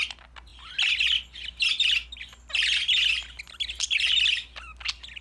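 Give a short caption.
Budgerigars chirping and chattering in quick clusters of short, high calls, one burst after another.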